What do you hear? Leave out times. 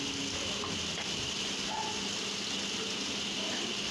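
Sliced onions sizzling in hot oil in a kadai over a high gas flame, a steady hiss, with a spatula stirring and a few sharp clicks of it against the pan.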